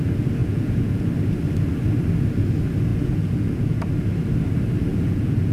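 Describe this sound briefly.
Cabin noise of a Boeing 777-200ER airliner on approach, heard from a window seat over the wing: a steady low rumble of engines and rushing air.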